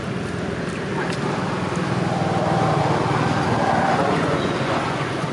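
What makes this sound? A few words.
vehicle engine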